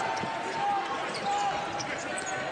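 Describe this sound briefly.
Basketball being dribbled on a hardwood court during live play, heard low in the big reverberant arena over a murmur of crowd voices.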